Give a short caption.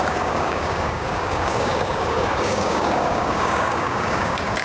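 Skateboard wheels rolling over rough asphalt, a steady loud rumble, with a few sharp clacks of the board.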